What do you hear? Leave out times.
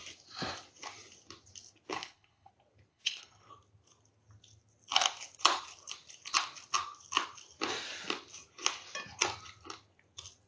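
Close-up biting and chewing of crunchy food, with crisp crunches in quick bursts.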